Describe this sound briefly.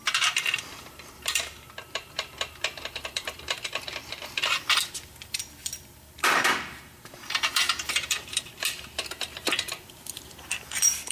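Metal engine main bearing caps with their bolts being lifted off the crankshaft and set down on a steel tool-cart tray, a string of clinks and rattles. Four louder knocks are spread through it.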